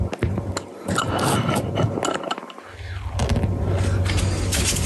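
Handling noise from the camera being moved and set back in place: scattered clicks and short rustles, with the low background hum cutting out twice.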